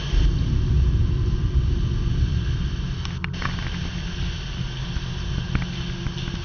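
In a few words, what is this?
rumble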